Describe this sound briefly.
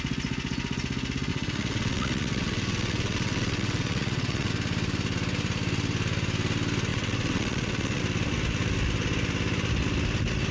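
Walk-behind tractor's engine running steadily under load while it drives rotary tiller blades through garden soil between rows.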